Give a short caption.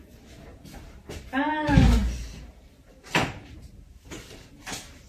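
Off-camera handling noises while things are fetched.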